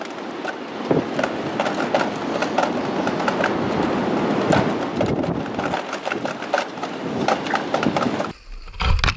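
A plastic sled scraping and rattling over rough lake ice, with many small knocks, in strong wind. A few loud low thumps come near the end.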